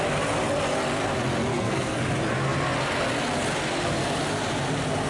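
Engines of late model speedway sedans racing on a dirt oval, a loud continuous drone of more than one car with the pitch wavering as they pass.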